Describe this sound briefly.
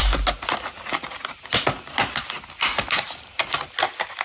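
A Matchbox toy car's blister pack being torn open by hand: the cardboard backing card tearing and the clear plastic blister crinkling, in irregular sharp crackles throughout.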